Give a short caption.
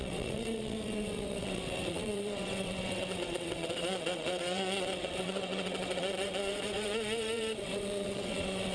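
Two-stroke racing kart engine heard onboard at speed. Its pitch climbs under full throttle and drops off again for each corner, over and over.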